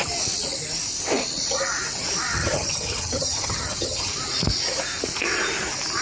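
Steady high-pitched insect chorus, with faint distant voices and a few light clicks underneath.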